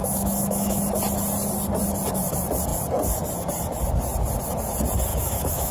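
Alcohol prep towelette rubbing back and forth over a sanded plastic headlight lens, a steady scrubbing that wipes and preps the surface for clear coat.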